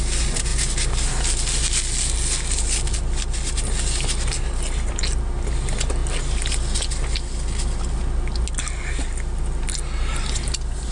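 Close-up chewing and biting of a soft cinnamon roll, with small wet clicks and crackles of the mouth. A steady low hum runs underneath, and a short falling vocal sound comes right at the end.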